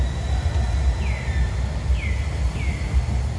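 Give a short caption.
Outdoor ambience.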